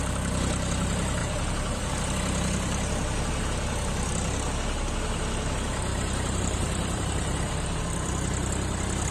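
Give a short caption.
John Deere 5105 tractor's three-cylinder diesel engine running steadily under load, pulling a fully loaded trolley of soil.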